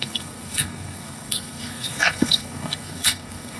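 Cardstock being handled and pressed down by fingers as a small die-cut paper piece on foam adhesive is set onto a card: a few faint, scattered clicks and taps of paper, the sharpest near the end.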